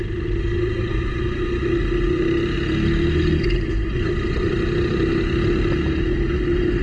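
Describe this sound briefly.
Motorcycle engine running steadily under a low rumble of wind and road noise.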